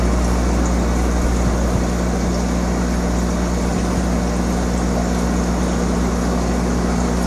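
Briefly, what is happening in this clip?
Steady hum of running aquarium equipment, with a few constant low tones under an even hiss that does not change.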